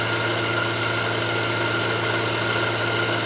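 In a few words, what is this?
milling machine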